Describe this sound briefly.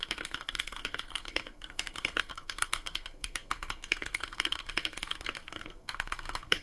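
Continuous fast typing on a Keychron K2 mechanical keyboard fitted with Gateron Milky Yellow linear switches on an integrated aluminium plate, with stock keycaps and no dampening.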